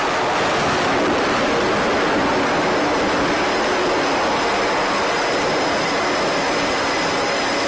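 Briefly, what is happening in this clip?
F/A-18 fighter jet's twin jet engines running at high power on an aircraft carrier catapult: loud, steady jet noise.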